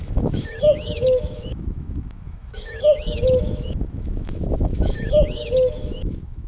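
Birdsong: a phrase of high, quickly falling chirps together with low cooing, repeated in almost the same form about every two seconds, over a steady low rumble.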